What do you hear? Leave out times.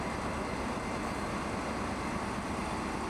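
Two BB 67400 diesel locomotives working in multiple, their engines running as they haul a train of coaches slowly past, with a steady whine over the deep rumble.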